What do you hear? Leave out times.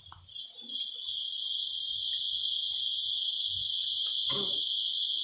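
Tropical forest insects calling.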